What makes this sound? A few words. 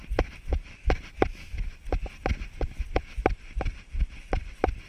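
footsteps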